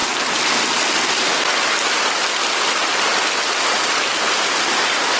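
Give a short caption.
Heavy rain pouring steadily onto paving, a rubber mat and puddles in a thunderstorm.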